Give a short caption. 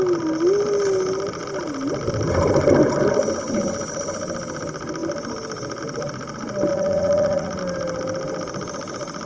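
Underwater sound of a scuba diver breathing through a regulator.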